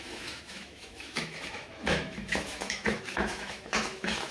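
Hard plastic panels of a flat-pack drawer storage unit clacking and knocking together as they are handled, an irregular run of sharp clicks starting about halfway through.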